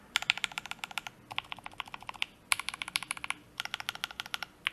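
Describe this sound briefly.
Keys on a custom KBDFans D60 HHKB mechanical keyboard (C3 Equalz Tangerine linear switches, FR4 plate, GMK Laser keycaps) are pressed in quick runs of rapid clicking.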